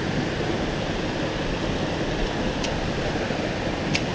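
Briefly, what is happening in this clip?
Steady rushing of flowing stream water, with a few faint ticks scattered through it.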